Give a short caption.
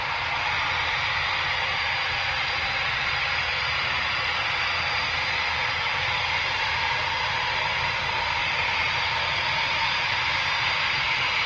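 Eurofighter Typhoon's two EJ200 turbofan engines running at low taxi power: a steady jet rush with a thin high whine, slowly growing louder.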